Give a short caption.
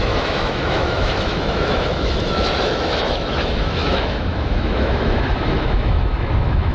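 Boeing 757 jet airliner's engines on landing approach: a steady high whine in two tones over a low rumble.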